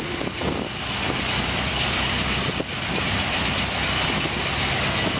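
Jeepney engine and road noise heard from inside the open-sided passenger cabin while riding: a steady low rumble with a few short knocks.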